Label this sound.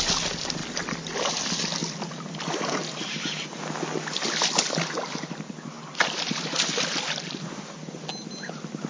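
water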